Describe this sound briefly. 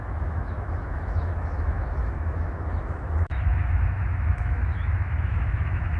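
Steady wind rumbling on the microphone over an outdoor hiss, with faint, scattered bird chirps above it.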